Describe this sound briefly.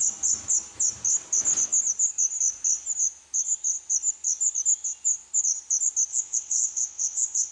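Black redstart nestlings begging.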